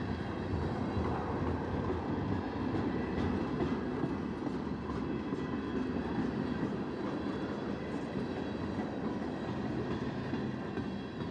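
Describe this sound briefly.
Freight train cars, boxcars and lumber-loaded centerbeam flatcars, rolling past close by: a steady rumble of steel wheels on rail.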